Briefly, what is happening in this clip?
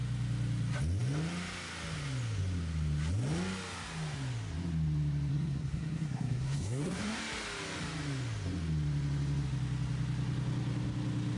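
Nissan 370Z's 3.7-litre V6, breathing through freshly installed Z1 cold air intakes with open cone filters, revved again and again in short blips that rise and fall back, about a dozen times.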